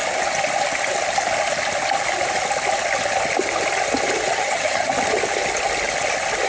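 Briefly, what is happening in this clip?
Small muddy forest stream running over twigs and leaf litter: a steady rushing splash with little deep rumble.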